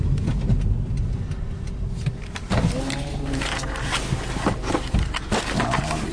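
Car driving, heard from inside the cabin: a steady low engine and road rumble. In the second half come irregular clicks and knocks.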